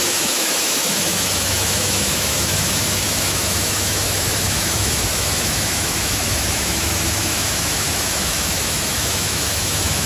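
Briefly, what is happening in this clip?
Water pouring down a large artificial waterfall.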